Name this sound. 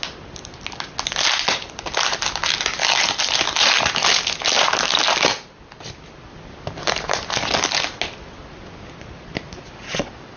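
foil wrapper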